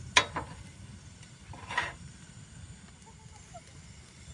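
A flat frying pan set down on a portable gas stove's grate with a light knock about half a second in, and a second brief sound near two seconds. Under it runs a steady low wind rumble, with a few faint chirps later on.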